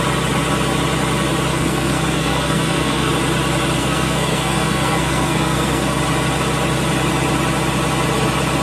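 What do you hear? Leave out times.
Kubota DC-70G Plus combine harvester's diesel engine and grain unloading auger running steadily while threshed rice grain streams from the spout.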